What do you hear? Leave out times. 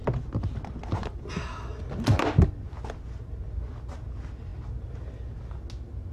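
A Ford Mustang front seat being heaved out of the car: rustling and scraping as the seat frame knocks against the interior.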